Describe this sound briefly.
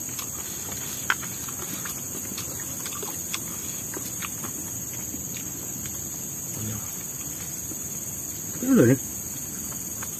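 Steady high-pitched chorus of insects.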